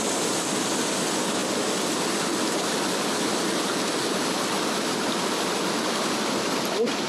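Mountain stream water rushing steadily over rocks. A short voice sound comes near the end.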